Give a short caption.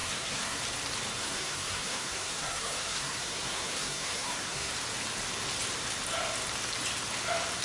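Steady rain falling.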